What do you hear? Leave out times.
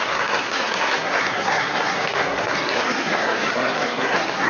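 Audience applauding: many hands clapping in a steady, dense patter that keeps up without a break, with a few voices in the crowd.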